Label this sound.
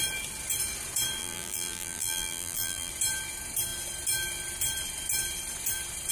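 crossing bell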